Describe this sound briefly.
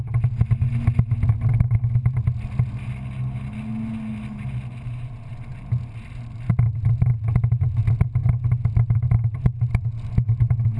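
Engine of an open off-road vehicle pulling over sand.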